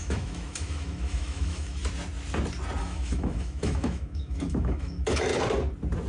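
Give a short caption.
Scattered knocks and clunks.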